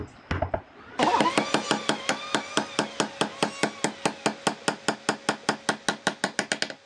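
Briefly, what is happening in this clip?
Hammer knocking on a wooden joint of a log bench, in irregular strikes.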